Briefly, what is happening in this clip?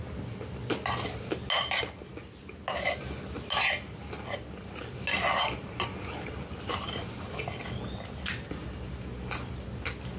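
Metal fork clinking and scraping against a glass plate while scooping rice and meat. The clicks come in scattered clusters with quieter stretches between.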